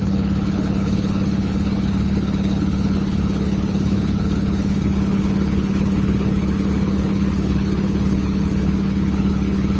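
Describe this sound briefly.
Pratt & Whitney R-1340 nine-cylinder radial engine of a Noorduyn Norseman droning steadily at cruise power, heard inside the cabin along with the propeller and airflow noise.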